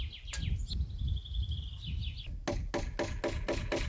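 A hammer driving nails into a timber post: a quick, even run of strikes, about four a second, starting a little past halfway. The nails are set temporarily to hold up a new reinforcing timber.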